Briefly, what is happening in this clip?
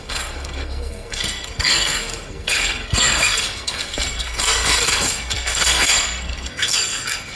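A Wudang monk spade being swung and spun, its metal blade and hanging metal rings clinking and jangling in quick, irregular bursts.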